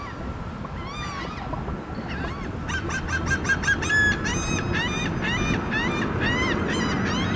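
A flock of birds giving many short, repeated calls, coming thick and fast from about halfway through. Beneath them is the low, slowly rising rumble of a Boeing 747-400's jet engines on approach.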